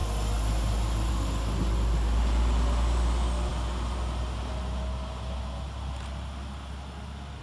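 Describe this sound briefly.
Two coupled Class 172 Turbostar diesel multiple units pulling away from the station under power.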